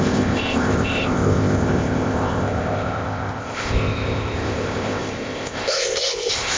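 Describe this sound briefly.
A car driven fast: the engine and road noise run steadily.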